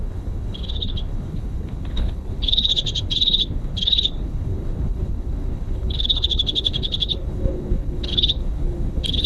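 Crested tit giving its purring, rattling trill calls: about seven short rapid trills on one pitch, the longest lasting a little over a second about halfway through.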